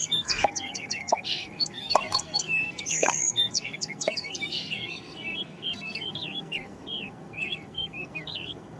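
A busy chorus of small birds chirping and tweeting: many short, quick calls overlapping, with warbling up-and-down whistles and a couple of longer high notes.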